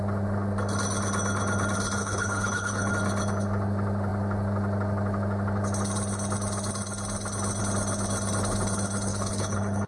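Metal lathe running with a steady motor hum while a cutting tool turns the rim of a spinning wheel true. Two cuts, one about a second in and one from about six seconds, each add a high hiss lasting about three seconds. The sound cuts off suddenly at the end.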